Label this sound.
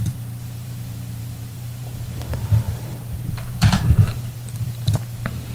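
computer click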